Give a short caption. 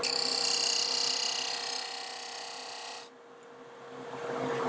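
Wood lathe running with a steady hum while a turning tool cuts into a soft wooden disc.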